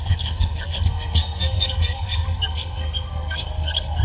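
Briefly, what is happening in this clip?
Forest ambience: birds chirping in many short, high, scattered notes over a steady low rumble.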